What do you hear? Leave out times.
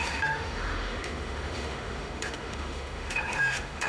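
A spatula stirring and scraping thick crab roast masala around an aluminium pot, with scattered clicks against the pot. Crows caw several times, in short bursts.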